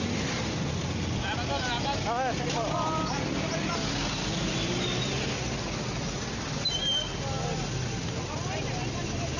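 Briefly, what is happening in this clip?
Steady low rumble of street traffic and vehicle engines, with indistinct voices talking underneath.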